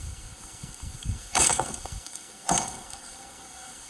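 Rock knocking on rock as stones are handled and set on a dry-stone wall: a rough crunching scrape about one and a half seconds in, then one sharp clack a second later, the loudest sound.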